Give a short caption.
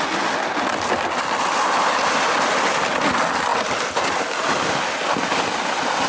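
Loaded plastic sled dragged across ice and crusty snow: a loud, continuous scraping rattle.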